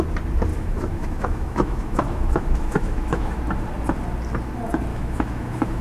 Krekova ulica, Tyrševa ulica, Maribor, Slovenia - corners for one minute
one minute for this corner - krekova ulica and tyrševa ulica
7 August 2012, ~22:00